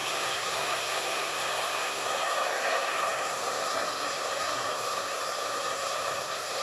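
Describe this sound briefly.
Handheld hair dryer running on medium fan, cool setting: a steady rush of air with a faint motor whine. It swells and eases several times as it is angled and moved.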